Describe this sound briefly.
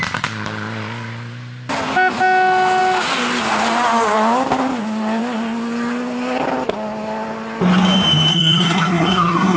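Rally cars driven hard on a special stage in a run of short clips: engines revving high through gear changes, rising and falling in pitch as each car passes, with tyres scrabbling on loose gravel. The sound changes abruptly several times as one car gives way to the next.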